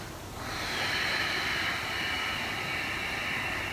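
A woman's faint breathing while holding a yoga pose: one long, soft breath starting about half a second in and lasting a couple of seconds.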